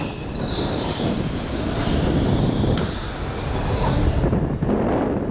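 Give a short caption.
Onboard sound of a go-kart at race speed on an indoor concrete track: loud, steady drive and tyre noise mixed with wind buffeting on the kart-mounted camera's microphone.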